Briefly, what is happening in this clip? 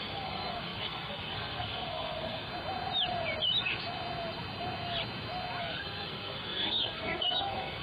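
Birds calling: short, low, arching calls repeated over and over.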